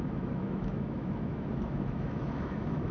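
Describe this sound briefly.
A car driving at steady speed: continuous engine and tyre rumble.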